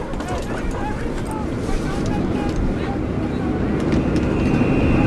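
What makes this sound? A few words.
train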